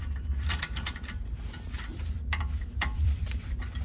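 T-handle hex key working the compressor head bolts loose: sharp metallic clicks, a quick cluster about a second in and two more near the middle, over a steady low hum.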